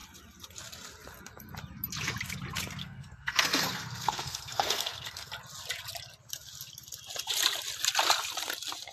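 Irregular splashing and sloshing in shallow muddy water as fish are handled in a cast net, louder from about two and a half seconds in.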